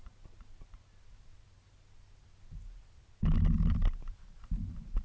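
Flats skiff being poled across calm shallow water: light ticks of water against the hull, then a loud knocking slosh about three and a half seconds in and a softer one a second later as the push pole is planted and pushed.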